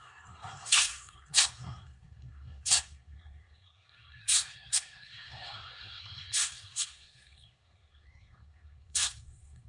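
Red-hot steel blade quenched edge-first in a trough of water to harden the edge: eight short, sharp sizzles as the edge dips in and out, with a softer steady hiss of steam between about four and a half and seven and a half seconds in.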